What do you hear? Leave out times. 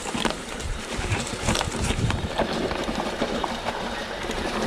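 Mountain bike rolling slowly over an overgrown trail through grass and brambles: a steady rustle from tyres and undergrowth.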